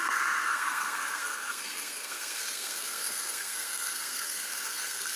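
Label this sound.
water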